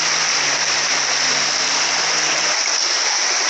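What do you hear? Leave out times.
Floodwater running along a waterlogged street: a steady rushing hiss of flowing water.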